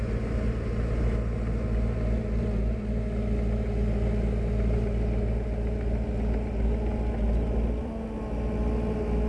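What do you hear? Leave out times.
Diesel engine of a working earthmoving machine running at a steady speed.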